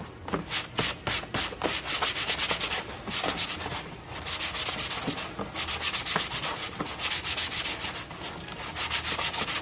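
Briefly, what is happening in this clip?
Rapid, continuous rubbing strokes against the beaver felt of a western hat, a steady scratchy sound like sanding, as the felt is worked over by hand.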